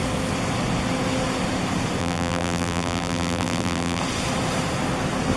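Steady low engine hum from a large container ship passing close by, over a continuous wash of wind on the microphone and moving water.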